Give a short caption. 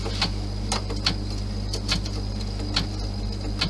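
Irregular sharp clicks and taps from handling the embroidery hoop and taped vinyl over a steady low hum.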